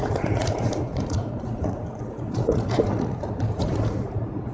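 Clear plastic bag and a deflated vinyl beach ball crinkling and rustling as they are handled, with a couple of sharper crackles a little under three seconds in, over a steady low hum.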